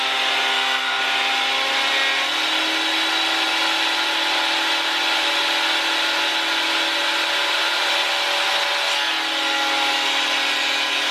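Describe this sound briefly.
Güde GADH 200 planer-thicknesser, a 1250 W motor driving a two-knife cutterhead, running steadily while planing a board fed through in thickness mode. Its pitch steps up and down a few times as the load of the cut changes.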